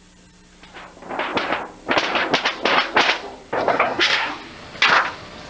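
Irregular rustling and crunching of someone pushing through dry brush and undergrowth, about a dozen short noises that start about half a second in and stop near the end.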